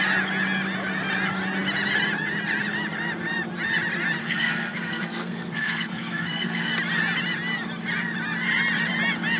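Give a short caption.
A nesting colony of gulls calling, many short honking calls overlapping continuously.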